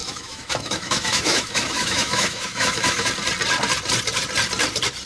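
Wire whisk beating the egg yolk, white wine and lemon juice base of a hollandaise in a stainless steel bowl: quick, even strokes with a light ringing from the bowl.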